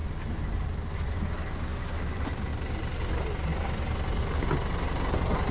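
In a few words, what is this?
boat engine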